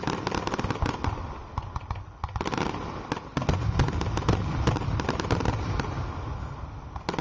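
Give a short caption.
Fireworks display: aerial shells bursting in quick succession with sharp cracks and crackling.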